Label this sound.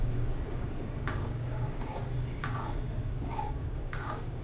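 spatula stirring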